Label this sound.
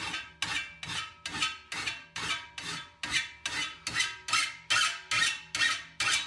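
file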